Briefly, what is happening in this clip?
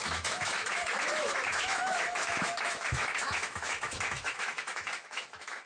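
The last sustained note of the band dies away.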